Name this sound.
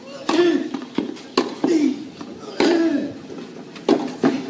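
applause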